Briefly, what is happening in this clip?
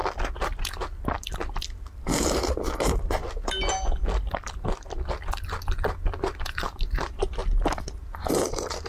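Close-miked eating of noodle soup: steady wet chewing and mouth clicks, broken several times by longer slurps as noodles are drawn in.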